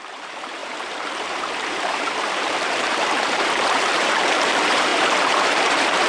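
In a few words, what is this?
stream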